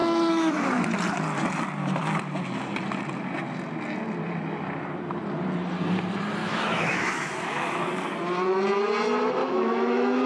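Race car engines at speed: one car passes with its engine note dropping sharply about half a second in, then after a stretch of mixed engine noise another engine climbs in pitch through the revs and steps down once near the end, a gear change.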